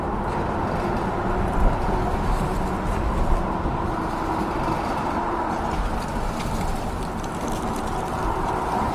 Pulaski Bridge, Long Island City, NY, Verenigde Staten - Bridge traffic
Zoom H4n Pro placed on ground level of bridge